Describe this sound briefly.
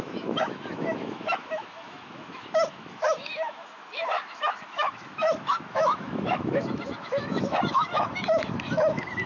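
Shetland sheepdog barking over and over in short, high yips, in quick runs with a few brief lulls.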